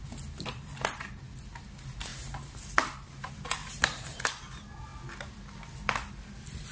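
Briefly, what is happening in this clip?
Scattered light clicks and crackles of a woven wicker basket as kittens climb and scrabble in it, over a low steady hum.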